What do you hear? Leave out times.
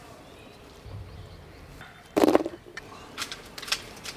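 Hand-picking jujube fruit from a leafy jujube bush: leaves and twigs rustle and fruit stems snap off with small sharp clicks.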